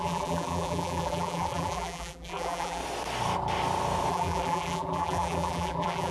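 Iwata HPCS airbrush spraying thinned acrylic paint at about 15 psi: a steady hiss of air and paint, with a short break about two seconds in.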